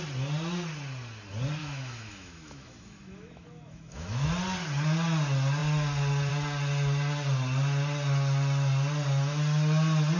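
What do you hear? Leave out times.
Husqvarna 395 XP chainsaw revved in three quick blips.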